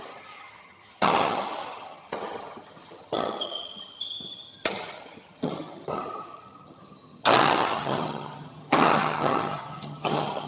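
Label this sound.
badminton racket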